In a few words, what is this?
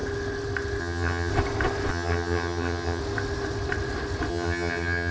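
pure tone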